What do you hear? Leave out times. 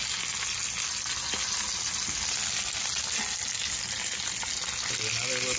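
Sesame-crusted bonito loin searing in hot avocado and peanut oil in a cast iron skillet: a steady sizzle, with a few light ticks.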